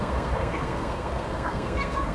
Tyrsovy sady, Pardubice, Česko - Tyrsovy sady
Recorded as part of the graduation work on sound perception.
17 April 2017, 13:00